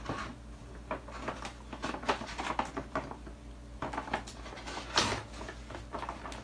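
Hands handling plastic toiletry bottles, a shave cream can and a blister-packed razor on a tray: irregular clicks, taps and plastic rustles, the loudest a short rustle just past the middle.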